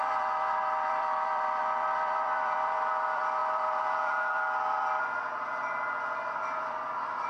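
TCS WOW diesel sound decoder in an HO-scale SD70ACe model locomotive sounding a multi-tone air horn chord through the model's small speaker. The horn is held for about five seconds and then released, leaving the locomotive's running sound.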